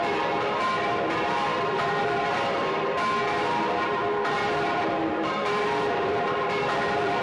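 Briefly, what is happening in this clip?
Swinging church bells from a four-bell peal cast by the Causard foundry of Colmar, tuned F, A-flat, B-flat and C, ringing together. Strike follows strike with no break, heard very loud from close up inside the belfry.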